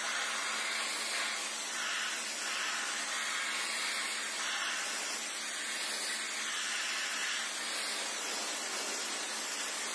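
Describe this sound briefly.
High-pressure washer jet hissing steadily as it blasts water through the fins of a dirty radiator core, over a steady low hum.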